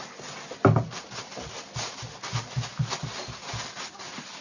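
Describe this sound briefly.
Thin plastic bag crinkling and rustling as it is handled and wrapped over the top of a lamp base, with small handling knocks.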